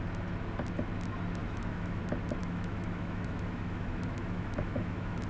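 Steady low hum over a haze of background noise, with a few faint scattered clicks.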